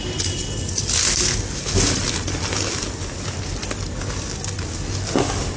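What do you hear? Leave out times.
Hands scooping, sifting and pressing loose crumbled gym chalk powder: soft powdery crumbling and rustling.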